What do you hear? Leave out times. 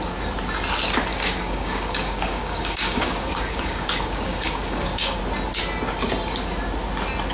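Plastic-gloved hands peeling the husk off boiled bamboo shoots, with bites being eaten. Irregular soft clicks, crinkles and mouth sounds run over a steady low hum.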